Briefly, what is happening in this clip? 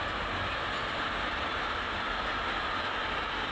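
Long container freight train hauled by an electric locomotive passing at speed: a steady loud rumble of wheels on rail with faint ringing squeal.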